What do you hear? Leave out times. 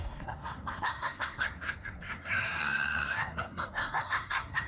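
A person laughing in repeated bursts, over rapid clicking and clattering.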